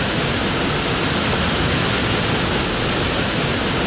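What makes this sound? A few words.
birds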